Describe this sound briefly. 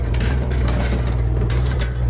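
Steel shovels scraping and scooping gravel and soil in quick, irregular strokes, over the steady low running of a Komatsu PC38UU mini excavator's diesel engine.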